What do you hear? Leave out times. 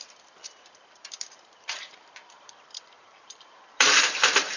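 Level crossing barriers lowering, their hanging metal lattice skirts jingling and clinking as they fold.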